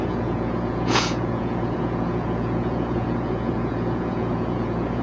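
Steady low background hum, with one short sniff about half a second in.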